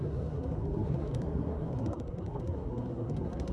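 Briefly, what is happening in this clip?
Jeep driving on a gravel dirt road, heard from inside the cab: a steady engine drone with tyre and road noise and occasional faint clicks and rattles.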